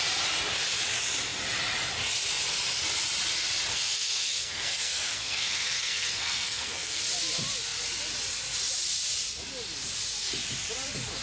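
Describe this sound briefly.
JNR Class C56 steam locomotive (C56 160) moving slowly with its cylinder drain cocks open, steam blowing out in repeated loud bursts of hissing.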